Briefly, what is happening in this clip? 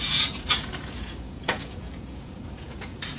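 Crinkling and rustling of transparent plastic covering film being handled and trimmed, with scattered clicks and light knocks of tools on a wooden workbench, over a low steady hum.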